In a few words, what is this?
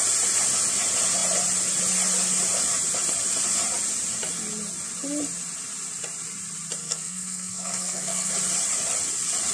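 frying food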